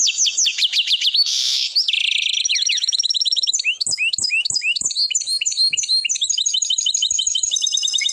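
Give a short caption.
Agate canary singing in high-pitched phrases of rapid trills and rolls, broken by short pauses.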